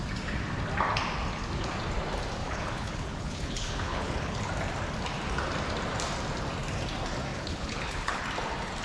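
Seashore ambience at low tide: a steady wash of noise with a low rumble, broken by a few scattered short, splashy ticks.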